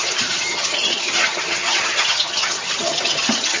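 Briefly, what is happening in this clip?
Running water splashing steadily, with many small splashes and ticks throughout, during the cleaning of a small aquarium.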